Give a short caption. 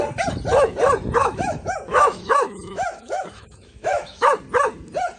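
Six-month-old Taiwan dog (Formosan mountain dog) giving alert barks at a stranger.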